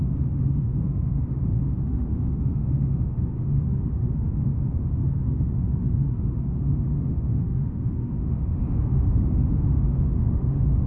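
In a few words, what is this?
bullet train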